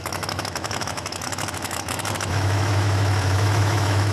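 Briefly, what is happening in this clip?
Drag racing V8 engines at full throttle in several abruptly cut segments, revving hard with the pitch sweeping up and down, between stretches of a steady low engine note.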